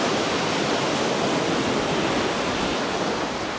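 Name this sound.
ocean waves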